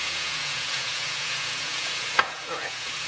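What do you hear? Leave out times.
Plant-based chicken pieces sizzling in a frying pan, with a spatula stirring and chopping at them.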